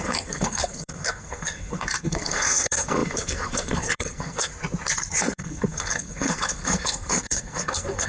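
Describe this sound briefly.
Close-up eating sounds: wet chewing and lip-smacking of rice and curry eaten by hand, with fingers squishing and mixing the rice on a plate. They come as many small, irregular clicks and smacks.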